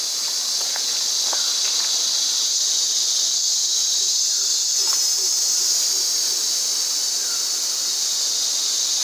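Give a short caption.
Rainforest insect chorus.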